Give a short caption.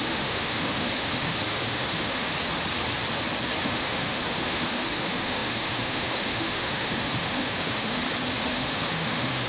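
Garden fountain's vertical water jets and rock-face waterfall splashing steadily into a pool: a constant, even rush of falling water.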